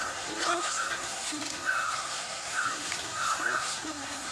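Short animal calls repeating steadily in two pitches, a low one and a higher one, a few calls a second.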